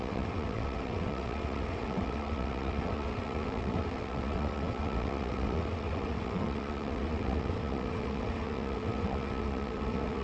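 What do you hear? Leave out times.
Running sound inside a Seibu 2000 series field-chopper electric train car: a steady rumble of wheels on rail under a level gear and motor whine, with the car at a constant speed.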